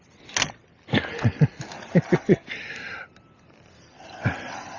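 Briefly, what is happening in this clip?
Fishing reel being wound and the rod handled while playing a hooked barbel, heard as irregular bursts of winding and scraping with sharp clicks.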